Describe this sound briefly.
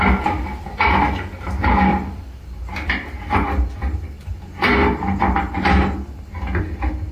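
Irregular small clicks and knocks as a Sparkpod rainfall shower head is turned by hand onto the metal shower arm's threads.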